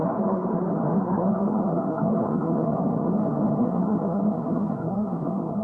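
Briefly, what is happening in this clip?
Large 60-inch symphonic gong sounding in an unbroken wash of deep, overlapping tones, strongest in its low hum, with no separate strokes standing out.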